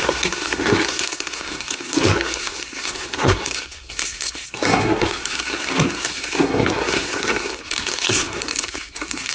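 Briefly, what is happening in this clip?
Crumbled plain gym chalk mixed with cornstarch being squeezed and pressed by hand, giving uneven squeaky crunches.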